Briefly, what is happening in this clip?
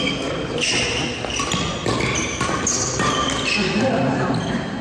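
Badminton rackets striking the shuttlecock with sharp cracks at irregular intervals during a rally, mixed with short squeaks of shoes on the court floor, in the echo of a large hall. Voices talk in the background.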